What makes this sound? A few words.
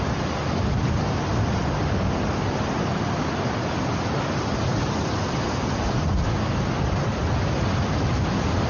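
wind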